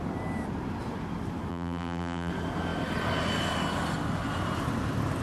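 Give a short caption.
Steady road traffic noise.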